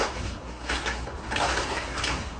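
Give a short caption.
Household handling noises in a small room: a string of knocks and clacks.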